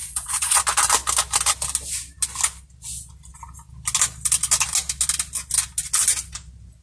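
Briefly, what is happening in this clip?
Irregular small plastic clicks, taps and scrapes as a flat screwdriver pries open the plastic housing of a 2012 Honda CR-V passenger-side power window switch, releasing its side latches.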